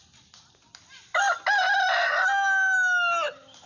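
A junglefowl cock crows once, about one and a half seconds in. The crow has a short broken opening and then a long held final note that sags slightly in pitch before it cuts off.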